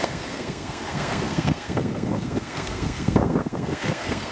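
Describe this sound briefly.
Snow scraping and hissing under edges during a fast downhill run on a groomed slope, with wind rushing over the microphone.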